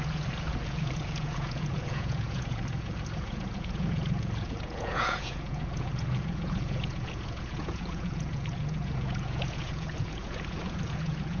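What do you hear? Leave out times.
Boat engine running steadily, with running water along the hull.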